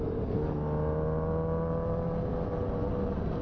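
Motorcycle engine pulling steadily under throttle, its pitch rising slowly over about three seconds, over constant wind and road rush at freeway speed.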